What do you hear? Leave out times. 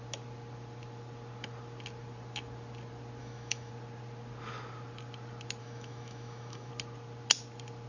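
Hook pick clicking against the pin stacks and warding inside an Evva DPI cylinder lock as it is single-pin picked under tension: scattered, irregular small metallic clicks.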